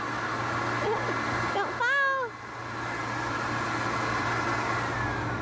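Handheld leaf blower running steadily, clearing leaves off the edge of a shed roof.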